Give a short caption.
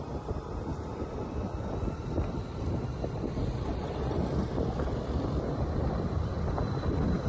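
Ride-along sound from a moving motorcycle: engine and road rumble with wind buffeting the microphone, slowly getting louder.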